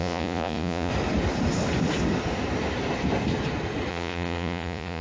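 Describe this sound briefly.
An Ichibata Electric Railway electric train pulls away and recedes, its wheels clacking over the rail joints. The sound fades steadily as the train moves off.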